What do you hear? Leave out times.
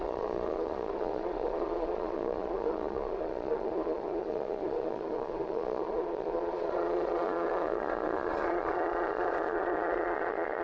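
Cabin noise of a LiAZ-5280 trolleybus under way.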